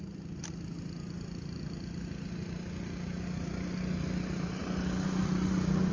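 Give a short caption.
A small engine running steadily.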